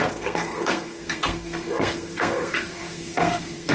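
Coconut-shell ladle knocking and scraping against a non-stick frying pan while cashews and raisins are stirred in ghee, in irregular sharp clicks and knocks.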